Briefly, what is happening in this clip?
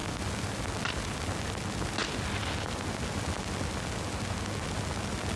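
Steady hiss and low hum of an old film soundtrack.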